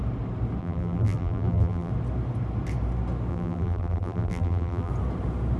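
Road noise inside a moving car at highway speed: a steady low rumble of engine and tyres, with faint ticks about every second and a half.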